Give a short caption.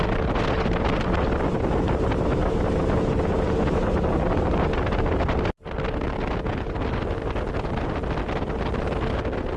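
Jet boat running at speed: steady engine and jet-drive noise with a constant whine, rushing water and wind buffeting the microphone.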